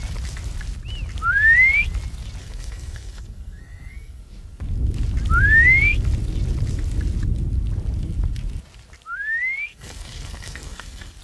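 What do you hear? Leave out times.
Outdoor ambience that changes abruptly several times. It opens with many small birds chirping.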